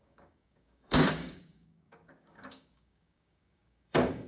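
A three-pound hickory hammer strikes the King Pin B portable Brinell tester once, about a second in. It is a single sharp blow with a short ringing tail, the sound of the tester's pin breaking at its known force and pressing the Brinell indentation. A second, lighter knock comes near the end.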